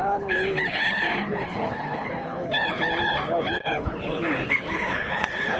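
Many roosters crowing over one another, with some clucking mixed in.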